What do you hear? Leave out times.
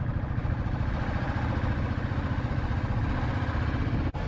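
Royal Enfield Thunderbird 350X's single-cylinder engine running while the motorcycle rides along.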